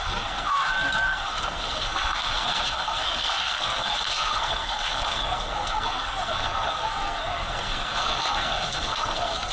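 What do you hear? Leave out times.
Busy beach ambience: a crowd of bathers talking and calling, blended into one steady hubbub, over shallow water lapping and splashing at the shoreline.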